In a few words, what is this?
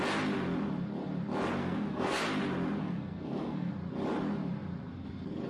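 motorcycle exhaust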